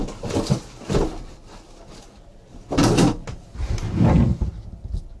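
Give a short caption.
Handling sounds.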